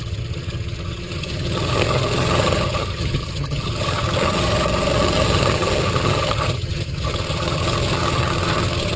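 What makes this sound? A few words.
ATV engine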